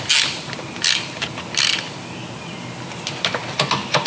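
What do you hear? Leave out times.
Hand ratchet clicking as the bolt and Nylock nut on a motorcycle's shifter arm are tightened. Scattered light clicks of the parts being handled come first.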